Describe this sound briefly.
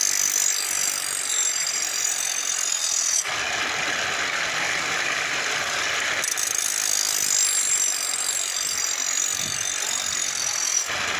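Pedal-powered grinding wheel sharpening a steel blade: a steady gritty grinding hiss as the blade is pressed against the spinning stone.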